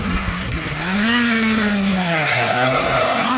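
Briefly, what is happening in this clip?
Fiat Tipo 2.0 16V's four-cylinder engine at full throttle on a hill climb.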